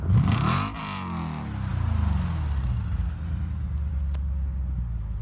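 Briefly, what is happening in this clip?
Audi RS4 B8's 4.2-litre V8 through a custom straight-pipe exhaust with the flaps open: revved at standstill in three or four short blips, each with a sharp crack.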